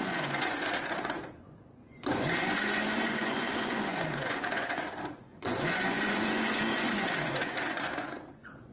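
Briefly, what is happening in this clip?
Vision electric blender's motor running in three bursts.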